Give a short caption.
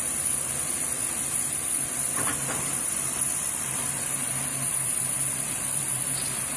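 AHT6000S slip-form concrete paver running steadily while paving: a constant engine hum under a thin, high-pitched whine.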